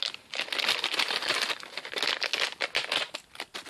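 Packaging crinkling and crumpling in quick, irregular crackles as a toy figure is unwrapped by hand, cutting off suddenly at the end.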